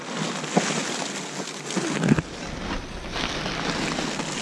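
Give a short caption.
Clear plastic bags and film crinkling and rustling, with scraps of paper, as a gloved hand rummages through them, giving a dense run of small crackles.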